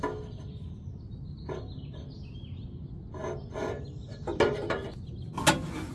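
Subaru Outback's rear exhaust muffler being worked free of its rubber hangers and pulled off the pipe: a run of metal knocks and clunks, loudest near the end with a deep thud. Birds chirp in the background.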